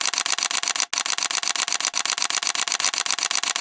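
Rapid, evenly spaced clicking, about a dozen clicks a second, with a brief break just after a second in.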